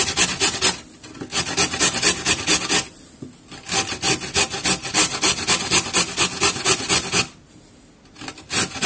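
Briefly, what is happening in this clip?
Carrot being grated on a stainless steel box grater.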